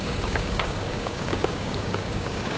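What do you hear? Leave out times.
Steak sizzling in a pan over a fire-box stove: a steady frying hiss with scattered small pops and crackles.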